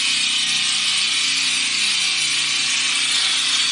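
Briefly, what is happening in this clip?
Large concrete saw's water-fed diamond blade cutting into concrete.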